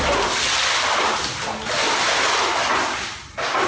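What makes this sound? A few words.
water splashing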